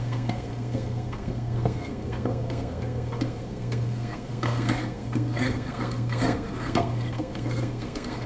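Wooden spoon stirring a slowly boiling sugar syrup in a stainless steel pot: soft scrapes and scattered light knocks of the spoon against the pot, over a low hum that pulses about twice a second.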